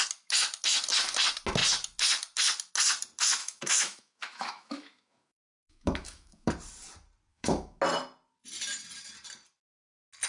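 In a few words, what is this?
spray bottle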